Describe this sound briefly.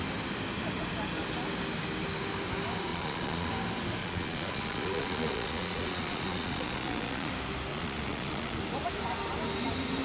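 Bellagio fountain jets spraying high and splashing down into the lake, a loud, steady rush of water, with crowd voices mixed in.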